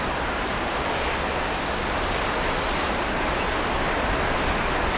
Olsztyn, Polska - West train station (3)
Beyond station border. Closer to old train bridge. City atmosphere in rush hour. Microphone headed to old city.